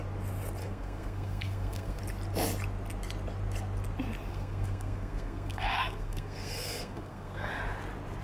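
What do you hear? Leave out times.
A person chewing and slurping instant noodles, with wet mouth sounds and a few short clicks, over a low steady hum.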